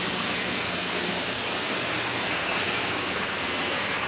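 Steady, loud rushing roar of industrial machinery and ventilation inside a slaughterhouse hall, with a faint low hum that fades out about one and a half seconds in.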